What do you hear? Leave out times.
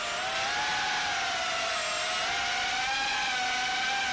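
Electric motors of a small FPV quadcopter, heard close up from its onboard camera: a steady high whine whose pitch wavers up and down with the throttle.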